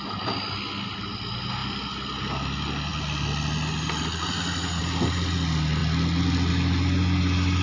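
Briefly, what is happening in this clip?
Diesel engines of hydraulic excavators and dump trucks running steadily while ore is loaded, with a few sharp knocks.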